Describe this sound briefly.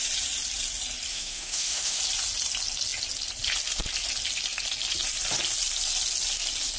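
Brinjal (eggplant) slices sizzling as they fry in hot mustard oil in a wok, a steady high crackling hiss.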